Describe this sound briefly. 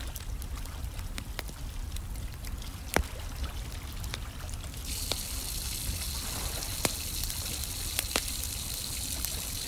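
Wood fire crackling with scattered sharp pops over a steady low rumble, mixed with running, trickling water.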